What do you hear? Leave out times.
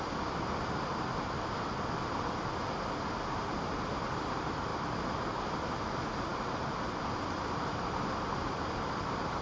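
Waterfall plunging into a pool: a steady, even rush of falling water.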